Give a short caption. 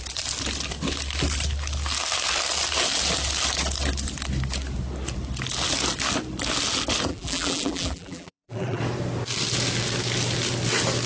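Crunchy slime full of small beads being squeezed and pressed between fingers: dense crackling and popping as the beads are crushed.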